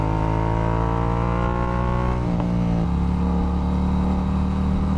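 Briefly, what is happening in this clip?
Yamaha XSR700's 689 cc parallel-twin engine being ridden, its note rising with the revs and falling back several times over, with a few sudden drops in pitch.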